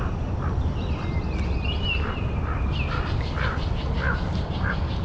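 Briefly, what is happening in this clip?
Hooded merganser ducklings peeping in a rapid, overlapping chorus of short, high peeps, with short lower clucks among them, over a steady low rumble.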